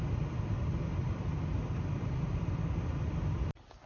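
Steady low rumble of a moving vehicle, cutting off suddenly shortly before the end.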